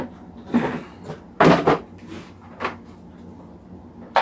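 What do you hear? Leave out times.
A cardboard box and a hard plastic tool case being handled: scattered rustling and scraping as the case is slid out of the box.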